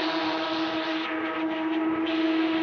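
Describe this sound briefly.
Several endurance racing cars' engines running at speed.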